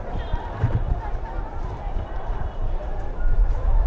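Busy street ambience: voices of passers-by talking in the background, over a steady low rumble with scattered knocks.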